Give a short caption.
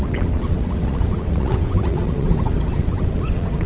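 Outdoor ambience: a steady low rumble with a constant high-pitched hiss and many faint short chirps and clicks scattered throughout.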